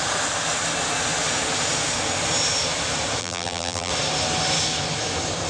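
Twin jet engines of an easyJet Airbus A320-family airliner running at taxi power as it rolls past: a steady loud rush with a faint high whine.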